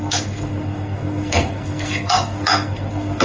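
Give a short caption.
Irregular sharp clinks and knocks of hard objects, about fifteen to twenty over the stretch and unevenly spaced, over a steady low hum.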